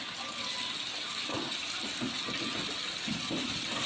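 A kitten scrambling into and against a cardboard box: several short, soft thumps and scuffs of cardboard, the first the loudest, over a steady hiss.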